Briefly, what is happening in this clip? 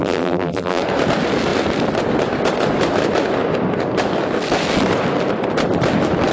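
Many aerial fireworks and firecrackers going off at once all around: a loud, unbroken barrage of overlapping bangs and crackling.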